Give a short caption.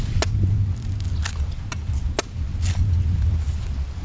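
Large knife chopping into the husk of a young green coconut: about eight sharp strikes at uneven intervals, over a steady low rumble.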